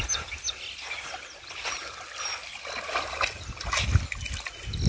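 A hooked fish splashing at the surface of shallow lake water as it is reeled in toward the shore, with low rumbling swells about four seconds in and again near the end.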